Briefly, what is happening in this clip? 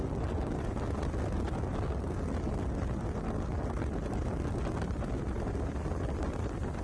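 Steady rumble of a car driving at speed, heard from inside the car: low road and wind noise, with wind buffeting the phone's microphone.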